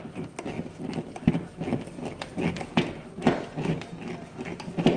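Screws being turned in by hand with a screwdriver through a plastic keypad back plate: an uneven run of small clicks, scrapes and a few sharper knocks.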